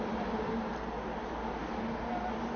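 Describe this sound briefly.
Steady hum of an idling vehicle engine over street noise, holding an even level throughout.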